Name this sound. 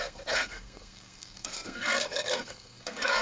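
frying pan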